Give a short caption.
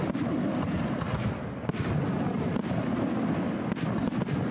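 Aerial firework shells bursting in a fireworks display.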